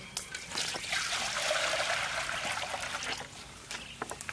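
Water poured from a steel bowl into a wok over a wood fire, a hissing, splashing pour lasting about two and a half seconds, with steam rising off the wok. A few light knocks follow near the end.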